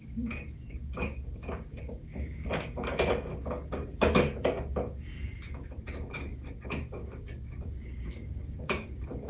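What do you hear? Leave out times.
Small parts being fitted by hand into a shower valve body.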